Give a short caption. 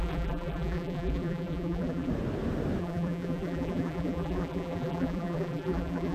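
Surf breaking and washing up a sandy beach.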